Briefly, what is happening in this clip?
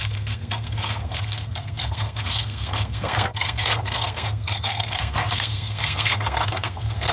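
Small scissors snipping through printer paper in many short cuts, with paper rustling as the sheet is handled and turned. A steady low hum runs underneath.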